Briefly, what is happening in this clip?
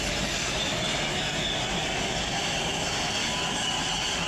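Oslo metro train running past on the rails, its wheels giving a high squeal.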